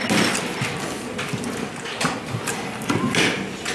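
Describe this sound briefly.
Classroom of children working at their desks: scattered small clicks and taps over a low room background.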